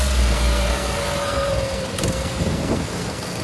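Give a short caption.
A go-kart running around the track, its motor a steady whine that drifts slightly lower in pitch.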